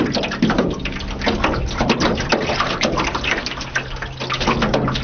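Small waves lapping and slapping against the hull of an aluminium canoe, a quick irregular run of splashes and gurgles.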